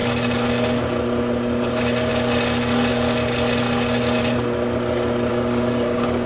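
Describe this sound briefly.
Drill press running as the bit cuts slowly through a stainless steel gas block on an AR-15 barrel. The motor hums steadily, with a high cutting noise that comes and goes.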